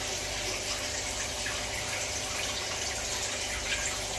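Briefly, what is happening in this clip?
Water trickling and dripping over a steady low hum.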